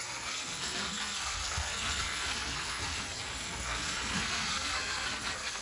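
Garden hose nozzle spraying a jet of water onto the vinyl liner floor of an emptied above-ground pool, a steady rush of water striking the surface as green algae sludge is rinsed off.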